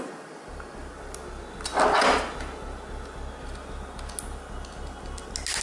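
Utility knife blade cutting the seal sticker on a small cardboard box, with a loud, short scrape about two seconds in and another near the end, between light ticks of the box being handled.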